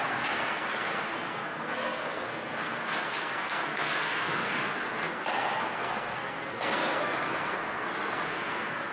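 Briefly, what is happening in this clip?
Ice hockey play: skates scraping on the ice and frequent sharp clacks and thuds of sticks, puck and boards, over steady arena noise.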